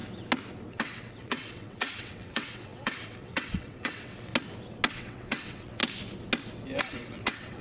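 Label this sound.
hammer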